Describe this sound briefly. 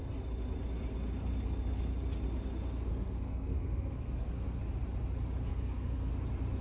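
Mercedes-Benz OH1830LE bus's OM926 six-cylinder diesel and driveline heard from the passenger cabin.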